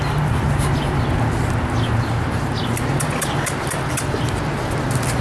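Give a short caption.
Bullmastiff puppies' claws clicking and scratching on concrete as they move about.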